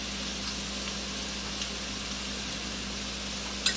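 Diced carrots and onions sizzling gently in bacon grease in a stainless steel pot over low heat: a soft, steady frying hiss, with a couple of light clicks near the end.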